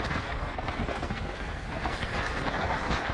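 Mountain bike descending a dirt trail at speed: wind rushing on the microphone, tyres rolling over the dirt, and many small rattles and clicks from the bike over rough ground.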